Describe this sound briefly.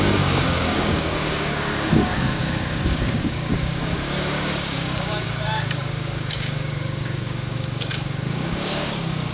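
A vehicle engine running.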